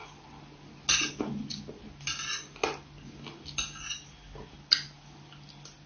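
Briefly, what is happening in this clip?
Spoon and fork clinking and scraping against a plate while scooping rice and meat, heard as scattered sharp clicks at irregular intervals, with quiet chewing between them.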